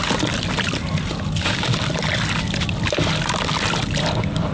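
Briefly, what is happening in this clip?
Soaked sand-cement chunk crumbling in hands under water: dense gritty crackling of breaking cement, with water sloshing and trickling.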